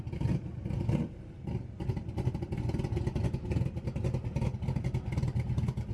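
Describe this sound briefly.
Shelby Cobra-replica roadster's V8 engine running at low speed as the car rolls past, a loud, fast, uneven pulsing exhaust note.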